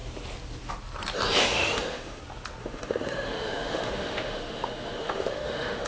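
Cotton shirt fabric rustling as it is folded on a pressing board, with a louder rustle about one and a half seconds in, then a household iron sliding over the cloth from about three seconds in, pressing under the raw edge of the collar stand: a soft, steady scuffing.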